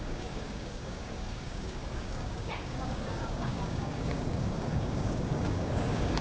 The Loop, Chicago, IL, USA - Skateboarding on Michigan ave.
Wandering down Michigan avenue with my skateboard on a grey Chicago afternoon.